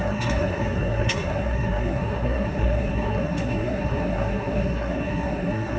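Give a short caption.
Airbus A320's jet engines running at idle.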